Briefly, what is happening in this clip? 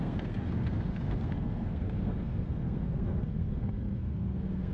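Snowmobile engine running steadily under a loud rushing noise.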